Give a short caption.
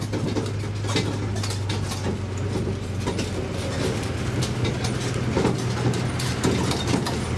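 Tourist road train (mini train) running on the road with a steady low engine drone. The open carriages rattle and knock over the road surface, with scattered sharp clicks throughout.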